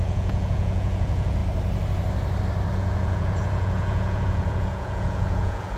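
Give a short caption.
Diesel earthmoving machines running at a construction site, with two reversing alarms beeping at different pitches.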